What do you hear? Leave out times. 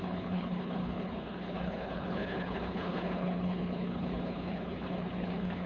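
Electric shoe-finishing machine running with a steady hum, its spinning sanding wheel grinding against the edge of a sandal sole that is held to it by hand.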